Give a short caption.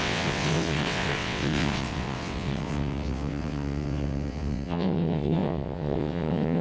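Volvo EC300EL hybrid excavator's diesel engine running under load, its note shifting as the hydraulics work the boom and bucket, with the bucket scraping and knocking through broken rock.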